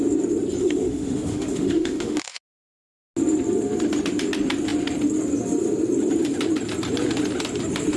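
A flock of fancy pigeons cooing together in a continuous, overlapping murmur, with scattered sharp clicks among them. The sound cuts out completely for under a second about two and a half seconds in.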